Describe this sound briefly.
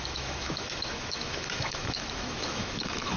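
Dogs playing rough over toys: scattered scuffling and clicking with short high squeaks.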